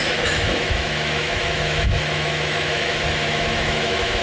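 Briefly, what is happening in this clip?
Metal parts clinking and tapping against each other.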